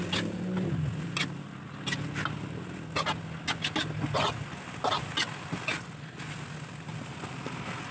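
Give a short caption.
Metal spatula scraping and clicking irregularly against a steel wok as red fern greens are stir-fried, over a steady sizzle.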